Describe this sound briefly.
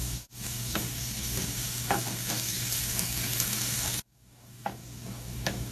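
Food sizzling in oil in a pan while being stirred.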